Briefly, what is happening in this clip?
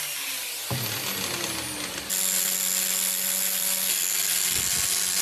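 Angle grinder with a foam polishing pad running, buffing the steel head of a hammer to a polish.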